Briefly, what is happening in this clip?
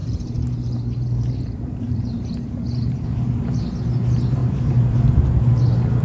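A motor vehicle's engine running with a steady low hum that slowly grows louder, with short high chirps scattered over it.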